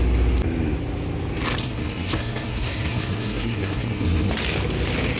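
A low steady hum like a motor running in the background, with a heavier low rumble that drops away about half a second in. A few light knocks and rustles, typical of a hand-held camera being moved about, come on top of it.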